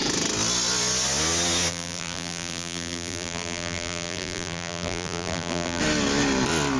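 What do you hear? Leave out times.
Motocross motorcycle engines racing on a dirt track, several at once, revving up and down as the riders work through the gears.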